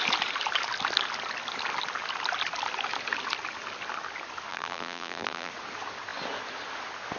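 Mineral spring water trickling and splashing down a narrow channel cut in the travertine rock, fading gradually.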